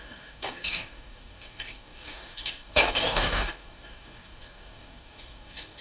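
Metal hand tools clinking as they are handled and set down. Two short clinks come about a second in, then a longer clatter around three seconds in, and a few faint ticks near the end.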